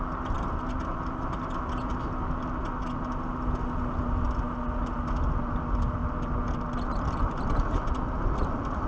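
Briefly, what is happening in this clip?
Black Tea Bonfire X electric motorcycle on the move: wind buffeting the microphone and tyre noise on asphalt.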